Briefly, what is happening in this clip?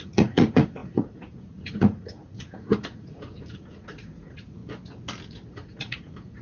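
Scattered clicks and knocks of a plastic ketchup squeeze bottle and tableware being handled.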